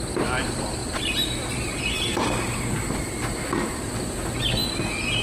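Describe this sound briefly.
Tennis balls struck by racquets and bouncing on the court through serves and rallies.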